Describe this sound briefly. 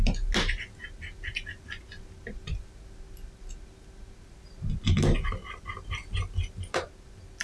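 Small hand tools and phone parts clicking and tapping against a Samsung Galaxy S10's frame during reassembly.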